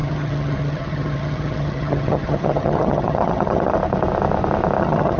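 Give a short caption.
Diesel railcar standing still with its engine idling, a steady low hum.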